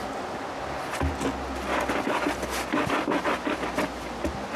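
Cardboard concrete form tube being lowered into a dirt footing hole and worked into place by hand: a thump about a second in, then a run of short knocks and scuffs.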